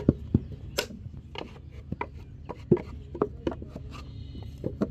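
A hand tool scraping and knocking against a half-dried clay brick as the brick is trimmed by hand: irregular sharp taps and short scrapes, a dozen or so, unevenly spaced.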